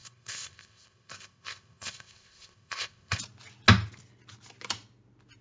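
A tarot deck being shuffled and a card drawn by hand: a run of irregular short papery snaps and slaps, with one louder knock about four seconds in.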